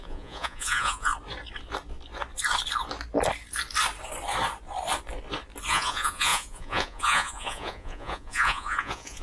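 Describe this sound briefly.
Biting and chewing of porous, foamy frozen ice blocks right at a clip-on microphone: a dense run of crisp crunches and crackles, one after another.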